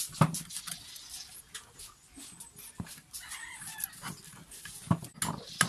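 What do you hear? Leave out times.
Irregular clicks, clinks and knocks of a screwdriver, its bits and loose bolts handled against a small electric water pump's metal housing while the pump is taken apart.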